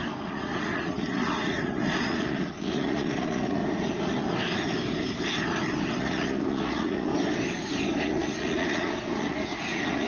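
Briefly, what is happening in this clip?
Propane blow torch burning with a loud, steady rush of flame as it singes the fur off a marmot carcass.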